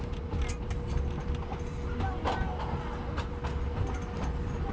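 Passenger train carriage rolling slowly, heard from inside: a steady low rumble with scattered clicks and knocks at irregular times.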